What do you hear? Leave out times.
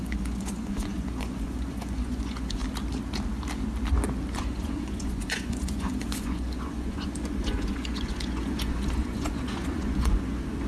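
A dachshund mouthing a lemon slice: faint, scattered wet smacks and clicks of licking and chewing.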